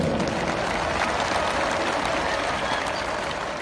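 Stadium crowd applauding, a steady patter that slowly fades.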